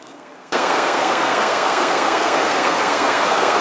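A shallow rocky stream rushing over stones, a steady water noise that cuts in abruptly about a second in.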